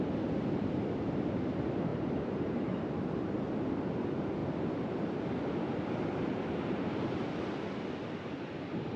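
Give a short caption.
Ocean surf breaking and washing up the beach: a loud, steady roar of waves.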